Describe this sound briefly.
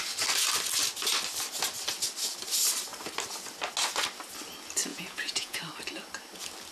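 Crinkling and rustling of a plastic-wrapped calendar and a paper card being handled.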